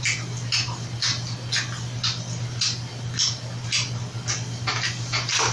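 Steady, regular ticking, about two ticks a second, over a constant low electrical hum. A louder click comes about five and a half seconds in, as a drink can on the table is taken in hand.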